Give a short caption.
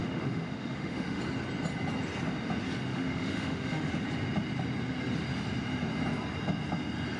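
Freight train of open wagons rolling past on the rails, a steady rumble of wheels on track.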